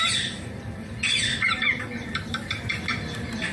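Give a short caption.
Rose-ringed parakeet squawking and chattering.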